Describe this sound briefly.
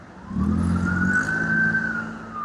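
Emergency vehicle siren wailing in slow sweeps.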